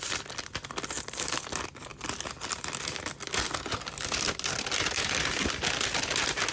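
Polka-dot wrapping-paper envelope being peeled open and unfolded by hand: paper crinkling and rustling, busier and louder in the second half.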